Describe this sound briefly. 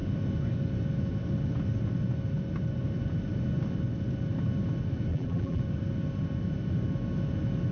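Cabin noise of a Boeing 737 Next Generation climbing after takeoff: a steady deep rush of air and engine sound from its CFM56-7B turbofans, with several thin steady whining tones above it.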